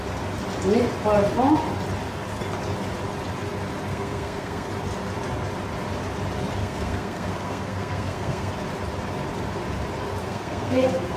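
Steady soft sizzling of onions and chicken legs cooking in olive oil in a pot on the heat.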